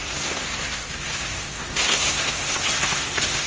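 Leaves of tall cornstalks rustling and crackling as people push through them, a dry scratchy hiss that gets louder about two seconds in.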